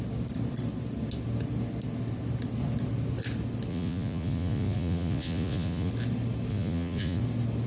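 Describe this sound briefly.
Scattered small clicks and taps from an LG G3 smartphone being taken apart by hand, its ribbon-cable connectors being unclipped from the circuit board. Under them runs a low steady hum.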